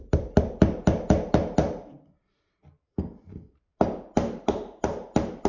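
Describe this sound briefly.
Hammer taps on wood, driving small glued walnut and maple pieces down into a jig.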